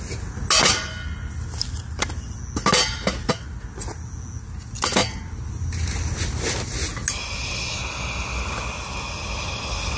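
Sticks of wooden kindling laid into a stainless steel wood stove, knocking sharply against the metal four times, about two seconds apart. In the last few seconds a steady hiss runs as the kindling is lit.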